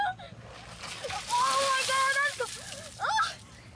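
A tub of ice water dumped over a person, landing in a splashing rush about one and a half seconds in that lasts about a second. A held high cry from the soaked person runs over the splash, and a short rising yelp follows.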